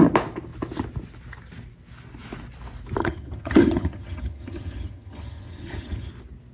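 Handling noise from a vintage Louis Vuitton Trouville monogram canvas handbag being opened up by gloved hands: rustling of the canvas and scattered soft knocks, with one sharp knock about three and a half seconds in.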